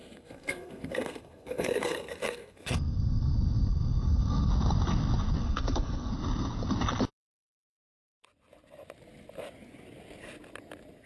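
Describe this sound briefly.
Mountain bike descending a dirt trail.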